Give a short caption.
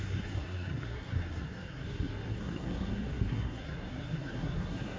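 Car engine and tyre rumble heard from inside the cabin while driving slowly, a steady low rumble.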